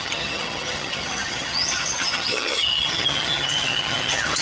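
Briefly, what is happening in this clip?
Small birds chirping and calling again and again.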